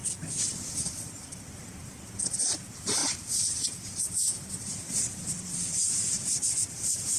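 Nylon bivouac tent fabric rustling and scraping as a person opens the door and crawls out, in a run of short scratchy strokes that grow busier about two and a half seconds in, the door zip being pulled open then.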